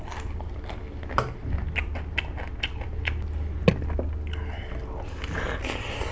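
Close-up eating sounds: chewing and biting, with a string of sharp little crunches and clicks about two a second, and a soft rustle near the end.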